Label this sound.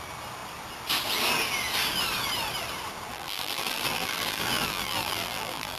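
pressure washer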